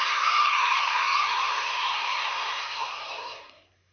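A crowd cheering, a short burst of many voices that starts at once, holds for about three seconds and then fades out.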